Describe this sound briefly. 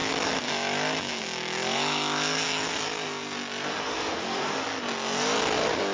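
Supercharged Holden VK Commodore's engine held at high revs through a burnout, the revs rising and falling again and again over the steady hiss of spinning tyres.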